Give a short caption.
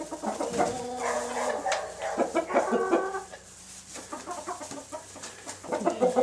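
Chickens clucking and calling in short repeated bursts.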